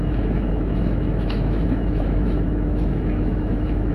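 Steady low hum of the shop's background, with a faint steady tone running under it and a few light clicks.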